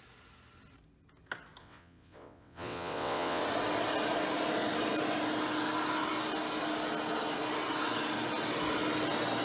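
Hoover Turbopower 4000 upright vacuum, a 7-amp motor with a retrofit 20-blade fan impeller and a soft nylon-bristle brush roll. After a few quiet clicks and knocks it starts up suddenly about three seconds in, then runs at a steady loud rush with a hum under it as it is pushed over carpet.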